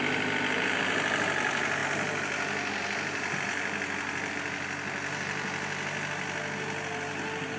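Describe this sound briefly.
Takeuchi TL240 compact track loader's diesel engine running steadily as the machine carries a stack of harvest bins.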